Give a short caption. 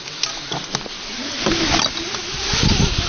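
Crampons scraping and knocking on waterfall ice, with metal gear clinking, as an ice climber abseils down the frozen fall. The sound is a run of irregular scrapes and sharp clicks.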